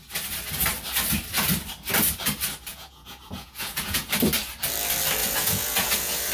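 A small dog panting and shuffling while being handled. About four and a half seconds in, electric dog grooming clippers switch on and run with a steady hum.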